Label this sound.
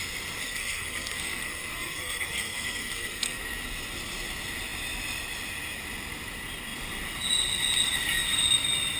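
freight train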